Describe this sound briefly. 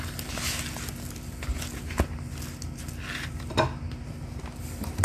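Silicone spatula stirring seasoned raw chicken pieces in a bowl.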